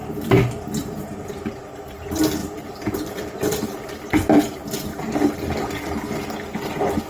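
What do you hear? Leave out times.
Kitchen sink tap running while dishes are washed by hand, with scattered clinks and knocks of dishes and utensils.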